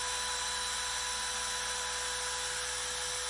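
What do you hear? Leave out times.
The spindle of the Carve King 2 CNC router, a compact trim router, runs with a steady high whine as its V-bit carves shallow grooves into MDF. Part of the whine drops out and returns a couple of times as the cut moves along.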